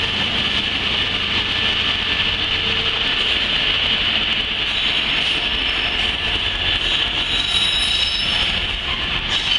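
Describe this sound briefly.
Cement tank wagons of a freight train rolling past: a steady rumble and hiss of steel wheels on rail.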